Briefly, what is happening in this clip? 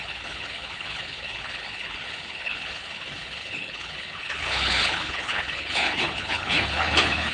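Diesel dump truck engine labouring as the truck crawls through deep mud.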